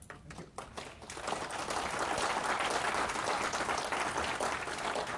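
Audience applauding, building up about half a second in and thinning out near the end.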